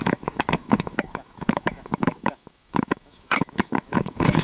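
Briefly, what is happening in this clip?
Dense, irregular rustling and crunching from a camera strapped to a moving dog's back: the mount shifting against the dog's fur as it trots through snow and dry grass stems.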